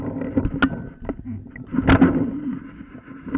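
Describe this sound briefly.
Paintball marker firing, heard close to its barrel: scattered single shots.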